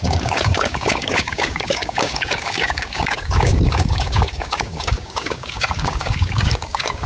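Pigs eating wet feed: a dense run of smacking, slurping clicks, with louder low grunts about three and a half and five and a half seconds in.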